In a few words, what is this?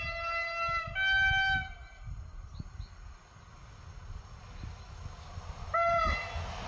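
electric train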